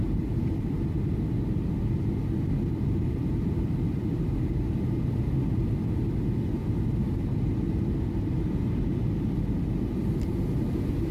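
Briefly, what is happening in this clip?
Cabin noise inside a Boeing 757-300 landing.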